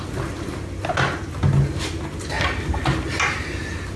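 Light, scattered knocks and clicks of plastic being handled: a spray bottle and the lid of a plastic fermenting bucket, about four small taps a second or so apart.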